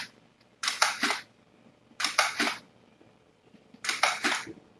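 Short clusters of sharp clicks, three or four clicks to a cluster, repeating about every second and a half, four times.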